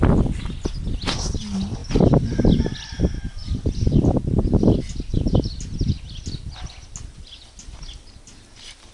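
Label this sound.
wind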